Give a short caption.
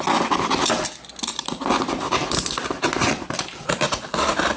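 Utility knife slicing along a corrugated cardboard box: a few scattered scratches and clicks.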